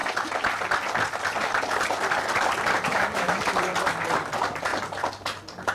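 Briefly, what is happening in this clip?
Audience applauding with many hands clapping at once.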